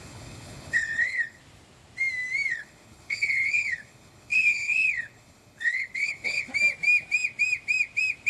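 A man whistling through his fingers to imitate an Asian koel's call. He gives four drawn-out notes, each wavering and falling away at its end and each a little higher than the last, then a fast run of short notes about three a second.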